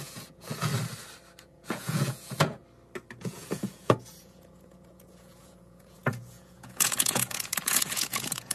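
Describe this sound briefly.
Bottles and plastic-wrapped food packages being handled in an open refrigerator: scattered clicks and knocks, with several bouts of plastic packaging rustling, over a steady low hum.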